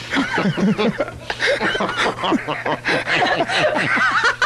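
Several people laughing hard into studio microphones, in overlapping bouts of snickering and chuckling, heard on an off-air radio recording.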